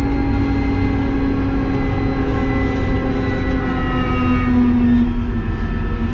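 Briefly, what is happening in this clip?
Fendt 828 Vario tractor's six-cylinder diesel engine and drivetrain running steadily under load, heard from inside the cab: a low drone with whining tones that drift slowly lower in pitch.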